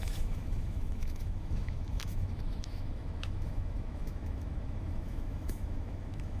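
Steady low rumble of a double-decker bus driving through a road tunnel, heard from inside the cabin, with a few short sharp clicks along the way.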